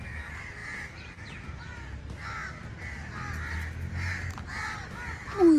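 Crows cawing repeatedly, short calls every half second or so with gaps. Near the end a man's short, loud exclamation falls in pitch as he nearly steps into an uncovered drain opening.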